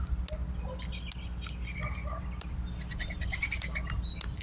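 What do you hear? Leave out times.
Backyard songbirds calling at a feeder.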